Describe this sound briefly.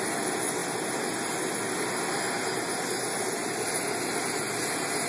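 Jet aircraft engines running on an airport apron.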